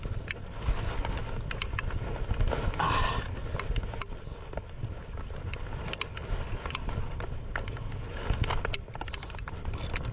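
Steady low wind and water rumble on a small fishing boat at sea, with many scattered sharp clicks and knocks from the fishing gear and a short hiss about three seconds in.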